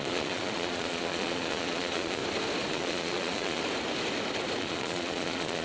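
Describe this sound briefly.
Motorcycle riding steadily at road speed: a constant rush of wind on the microphone mixed with the bike's engine, with no gear changes or sudden sounds.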